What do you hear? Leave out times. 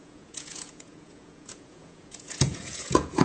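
Plastic boil-in-bag rice pouches crinkling in scattered bursts as they are handled in a pot of hot water.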